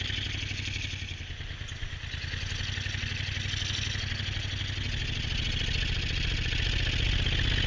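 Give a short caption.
Jon boat's motor running at speed, its pitch rising and falling several times as the throttle changes, over a steady rush of water and wind past the hull.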